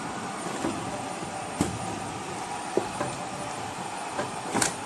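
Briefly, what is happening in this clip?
Banana leaves rustling and crackling as hands fold and press them into a steel pot, with scattered sharp crackles.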